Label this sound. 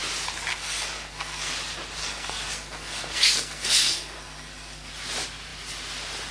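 nylon fabric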